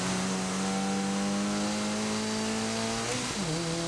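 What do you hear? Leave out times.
Mazda MX-5 production race car's four-cylinder engine at racing speed, heard from inside the cockpit: the pitch climbs through each gear and falls at each shift, several times over.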